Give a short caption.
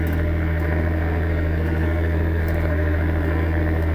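Massey Ferguson 6280 tractor's six-cylinder diesel engine running steadily under ploughing load, heard from inside the cab as a deep, even drone.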